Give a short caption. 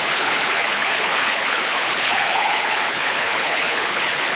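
A large audience of delegates applauding steadily in a big hall after a speech ends. The clapping slowly gets softer.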